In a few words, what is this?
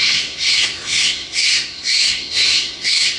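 footsteps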